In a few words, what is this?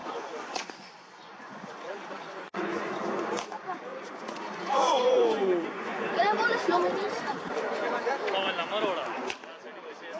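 cricket bat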